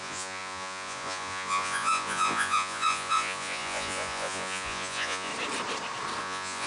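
Collie puppies whining in faint, short, high-pitched calls, a quick run of them from about two to three and a half seconds in, with a few more later.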